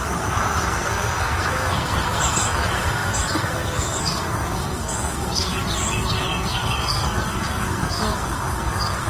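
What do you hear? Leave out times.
Honey bees buzzing faintly around an open hive.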